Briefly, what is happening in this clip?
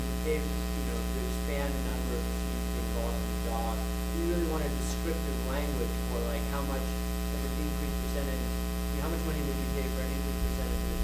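Steady electrical mains hum with a buzzing comb of overtones, with a faint, distant voice talking underneath it.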